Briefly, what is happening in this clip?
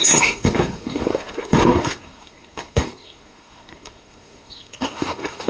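Hands handling and opening a cardboard shipping box with crumpled packing paper inside: irregular rustling, scraping and thumps of cardboard and paper.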